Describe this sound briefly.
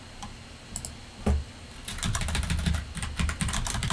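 Typing on a computer keyboard: scattered single keystrokes.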